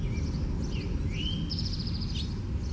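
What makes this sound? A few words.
bird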